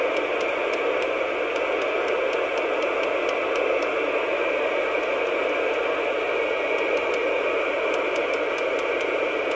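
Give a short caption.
Steady hiss of an empty channel from a Rotel RVC240 UK 27/81 FM CB radio's loudspeaker as it receives with no station on air, while its rotary channel selector is turned, with faint ticks along the way.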